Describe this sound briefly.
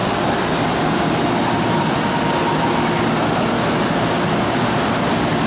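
Electric commuter trains in a large station.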